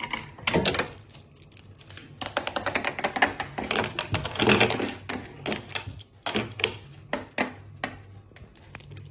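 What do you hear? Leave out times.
Long decorated acrylic nails, with metal rings, tapping and scratching on varnished wooden furniture. The sound is quick runs of clicky taps mixed with scratching.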